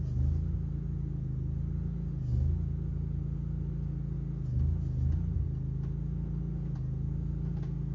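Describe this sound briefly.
KRW232 Chinese mini skid steer's engine running under load as it digs and carries dirt, its note rising and dipping with the work, with a few brief louder noises.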